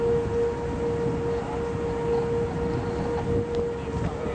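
Outdoor tornado warning siren sounding a steady, held tone, over a low rumble of background noise.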